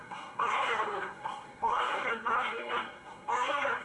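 Premature newborn baby crying: three wails in a row, each rising and falling in pitch.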